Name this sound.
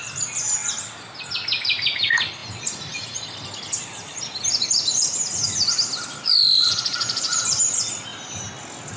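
bird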